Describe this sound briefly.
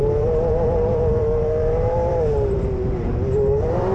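Off-road vehicle engine revving up and down as it is driven across sand dunes, its pitch rising and falling continually and easing off briefly a couple of times. Heavy wind rumble on the microphone lies underneath.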